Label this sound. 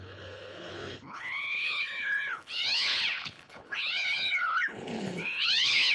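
cat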